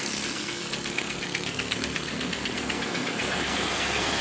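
A long-tail boat's stern-mounted engine running as the boat passes at speed, with a fast mechanical rattle over the engine note.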